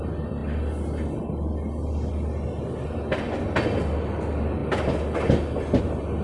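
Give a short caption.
Passenger train coach rumbling steadily, heard from an open coach doorway as it rolls out of a station.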